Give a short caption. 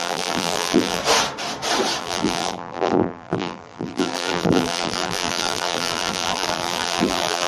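Hand tool scrubbing rapidly back and forth along the charred surface of a burned wooden board, brushing off the char.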